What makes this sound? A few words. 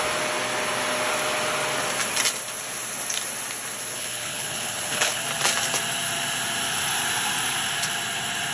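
vacuum cleaner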